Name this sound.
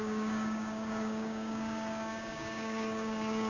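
model airplane engine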